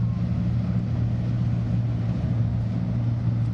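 Racing lobster boats running flat out, a loud, steady engine drone with no change in pitch.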